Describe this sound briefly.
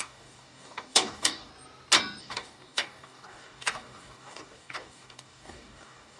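Metal clicks and clinks of drum brake shoes, return springs and hold-down hardware being handled and fitted on the backing plate by hand.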